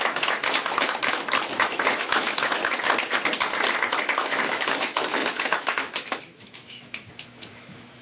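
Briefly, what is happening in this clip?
A small audience applauding.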